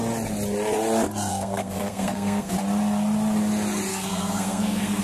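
Engines of 4x4 off-road race vehicles running hard at high revs as they pass close on a mud track. The revs climb about half a second in, and a few sharp knocks come around one and a half seconds in.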